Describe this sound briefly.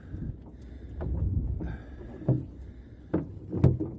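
Wind buffeting the microphone on a small open boat, with several sharp knocks as a trammel net is hauled in hand over hand over the gunwale.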